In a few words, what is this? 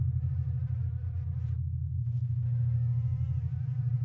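fly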